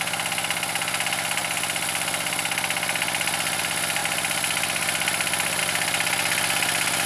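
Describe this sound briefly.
ZUBR 12 hp walk-behind tractor's water-cooled single-cylinder diesel running steadily under load, driving its rotary tiller through the soil.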